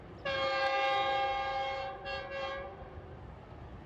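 Pakistan Railways diesel locomotive sounding its multi-tone air horn as it approaches: one long blast starting about half a second in, then a shorter one right after, over the low rumble of the oncoming train.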